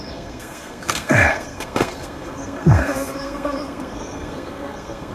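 A flying insect buzzing close by: it sweeps past twice with a falling pitch, the first pass the loudest, then hovers with a steady hum that fades out.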